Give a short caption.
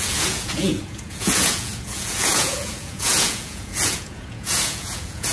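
Cardboard box flaps pushed open and plastic wrapping around a new wheel rustling and crinkling in short irregular bursts.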